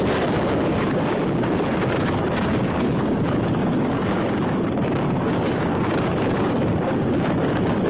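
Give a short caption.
Loud, steady rush of wind over the microphone from the speed of a bicycle descent, with constant gusty buffeting.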